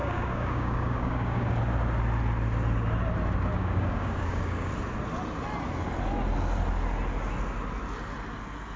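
Open-air ambience at a grass football pitch: a loud, steady low rumble with faint distant shouts from the players over it, easing off slightly near the end.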